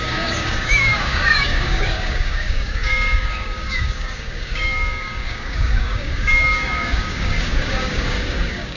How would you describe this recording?
A weekend's afternoon in the centre of the city..